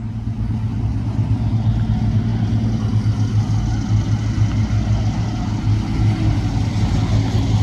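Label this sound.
engine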